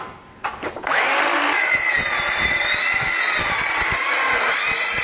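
DeWalt DCS373 18 V cordless metal circular saw starting up after a few light clicks, then cutting through a roughly 2 mm thick metal cable-tray section. It makes a steady, wavering whine under a loud, high hiss.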